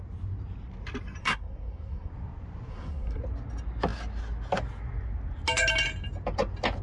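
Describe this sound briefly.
Hand-tool work on the car's front end: a spanner and steel bolts clicking and clinking as the horn bracket and the rusty front support braces are unbolted.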